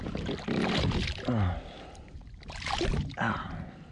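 Water splashing and knocking in a small boat while a hooked bass is brought in, loudest about a second in and again about three seconds in, with a short falling pitched sound between them.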